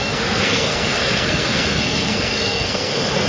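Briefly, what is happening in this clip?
Jet engines running on an aircraft carrier's flight deck: a steady high whine over a broad rush of engine and wind noise.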